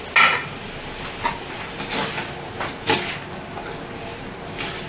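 Metal spatula knocking and scraping against a metal wok as long beans and pork are stirred: a sharp clank about half a second in, then a few softer knocks.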